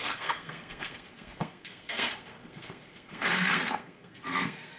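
Soft handling noises: a few brief rustles and light knocks around a metal roasting pan on a wooden board, with one sharp little click.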